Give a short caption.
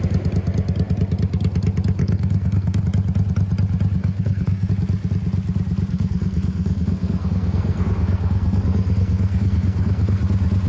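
Honda Magna 250 (MC29) V-twin running through an aftermarket muffler, just after starting.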